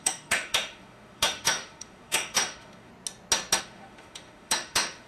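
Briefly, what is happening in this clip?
Small ball peen hammer tapping a steel drift to drive a new crankshaft oil seal into its bore on a Kawasaki 19 hp engine.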